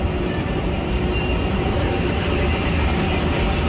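Steady low mechanical rumble and hum of a running escalator, getting slightly louder as it is stepped onto and ridden down.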